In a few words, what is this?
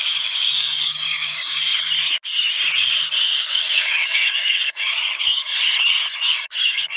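bird chicks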